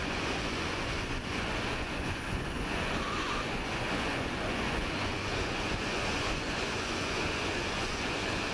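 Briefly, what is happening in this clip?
Steady, loud wind rush and buffeting on the microphone of a camera riding on an Art-Tech Diamond 2500 radio-controlled glider in flight.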